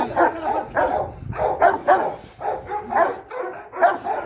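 Large black dog barking rapidly and repeatedly, about two to three barks a second: aggressive barking at a man provoking it with a plastic chair in guard-dog training.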